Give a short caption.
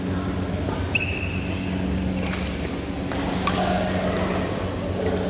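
Badminton play on a hall court.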